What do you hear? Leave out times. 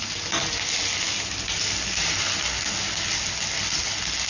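Sliced onions sizzling as they fry in hot oil in a nonstick wok, with small clicks and scrapes as a wooden spatula stirs them.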